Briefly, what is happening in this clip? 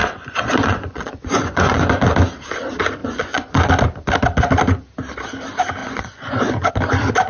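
Fingernails tapping, scratching and crinkling the clear plastic blister and cardboard backing card of a sealed Hot Wheels toy-car package, in irregular bursts of crackly clicks.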